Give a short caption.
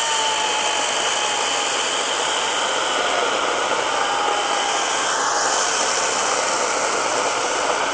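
EGO 56-volt brushless battery chainsaw running at full speed, its 16-inch chain cutting through a thick, wet oak log: a steady electric-motor whine under the rasp of the chain in the wood.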